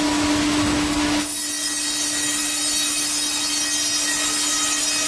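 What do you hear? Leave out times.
Band sawmill cutting a log: a steady low hum under a loud rushing noise of the blade in the wood.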